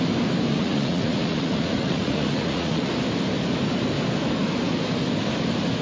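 Muddy floodwater rushing in a torrent down a river channel: a loud, steady rush of water.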